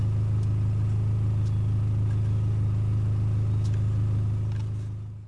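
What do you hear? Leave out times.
Steady low droning hum, even in pitch and loudness.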